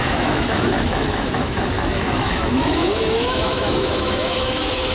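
Many motorcycle engines running and revving together as a dense column of bikes rolls past at low speed. About three seconds in, a tone rises in pitch and then holds steady over the engines.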